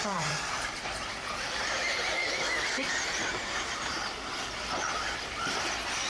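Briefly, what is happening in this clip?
Several eighth-scale electric RC buggies racing on a dirt track, their electric motors giving overlapping high-pitched whines that rise and fall as they accelerate and brake.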